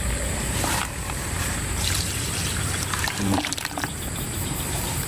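Water sloshing and splashing in a bucket of live snakeskin gouramis, with a few sharp knocks as the bucket and mesh net are handled, over a steady low engine hum.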